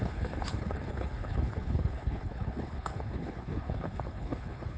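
Lasko Model 2000 oscillating fan running on low speed. Its blades push a steady rush of air, heaviest in the low end and fluttering, with a couple of faint ticks.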